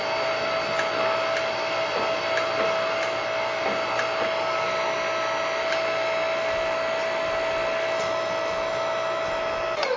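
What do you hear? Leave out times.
Drill press motor running with a steady tone and light, irregular ticks.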